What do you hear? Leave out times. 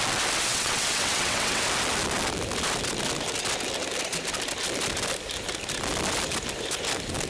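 Loud wind buffeting the microphone of a camera moving fast along a dirt trail.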